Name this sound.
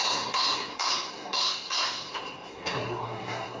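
metal clinks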